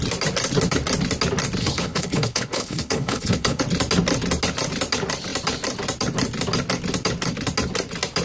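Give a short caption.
Singer 29-4 shoe patcher stitching through a leather work boot.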